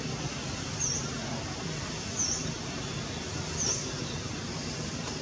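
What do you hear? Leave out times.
Steady background rumble and hiss.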